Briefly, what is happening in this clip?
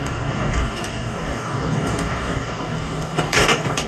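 KDK 15WUD window-mounted exhaust fan running with a steady hum.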